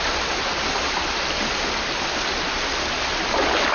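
Shallow stream water running, a steady faint rush; about three and a half seconds in, a short burst of splashing as hands pull a crab up out of the water.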